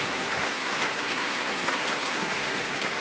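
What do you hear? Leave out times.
Heavy rain falling steadily on a roof and the surrounding trees, an even hiss throughout.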